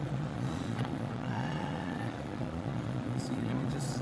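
Steady low machinery hum, with a few light clicks and rustles as the multimeter probe leads are handled.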